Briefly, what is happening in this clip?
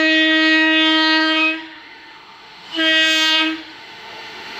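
Horn of a WAP-4 electric locomotive sounding a short blast, a long one and another short one as it approaches.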